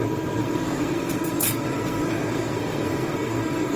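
Steady mechanical hum with faint steady tones, with a single sharp click about one and a half seconds in and a few faint ticks just before it, during grooming work around a poodle's eye.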